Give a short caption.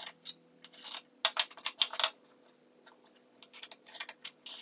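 Light clicks, taps and scratches of plywood mallet pieces being handled and traced around with a pencil on a workbench.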